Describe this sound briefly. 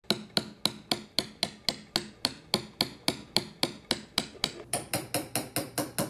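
Small metal-headed hammer tapping a carving chisel into a wooden printing block.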